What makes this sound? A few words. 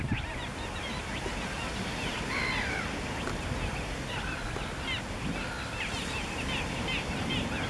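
bird flock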